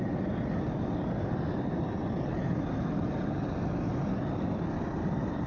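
Handheld gas torch flame blasting steadily against red cedar wood, a loud even rush as it scorches the carved surface.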